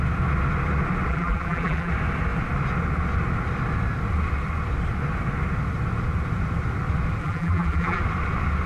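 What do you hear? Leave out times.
Steady wind noise from airflow over a camera microphone mounted on a paraglider in flight: a low rumble with a hiss above it.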